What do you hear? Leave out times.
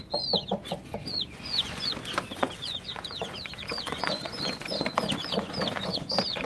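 Newly hatched chicks peeping continuously, many short falling cheeps overlapping, with the low clucks of a broody hen at times.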